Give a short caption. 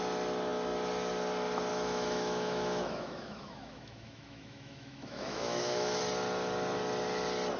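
Electric pressure washer running with a steady motor whine over the hiss of the water spray.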